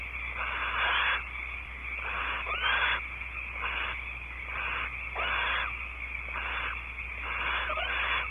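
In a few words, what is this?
barn owl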